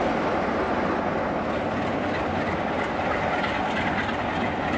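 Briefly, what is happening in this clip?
Passenger coaches rolling past close by, wheels rumbling and clattering on the rails with a thin wheel squeal at times.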